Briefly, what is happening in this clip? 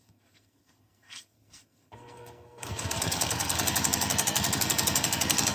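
Juki TL2200QVP Mini straight-stitch sewing machine running fast in free-motion quilting, its needle chattering in five bursts that start and stop, with quieter pauses between as the quilt is repositioned.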